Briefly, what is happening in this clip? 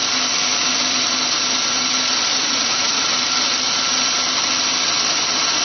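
Maktek KF 25L Vario benchtop milling machine running, its motor and spindle turning a single-insert fly cutter with a steady whine.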